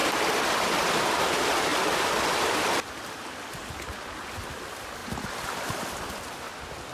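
Steady rushing of a woodland stream, cut off suddenly about two and a half seconds in, giving way to quiet with faint rustles and soft footsteps of wellington boots on a leafy path through undergrowth.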